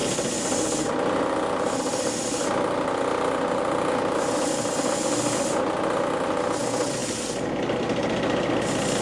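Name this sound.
bolt cleaning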